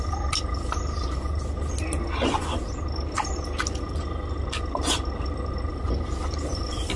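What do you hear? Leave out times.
A hand squishing and mixing rice into thin rohu fish curry gravy on a plate, making wet squelching and dripping sounds with scattered small clicks. A steady low hum runs underneath.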